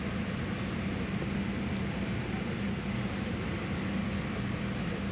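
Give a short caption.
Steady cabin noise inside a Boeing 787-8 airliner as it is pushed back from the gate.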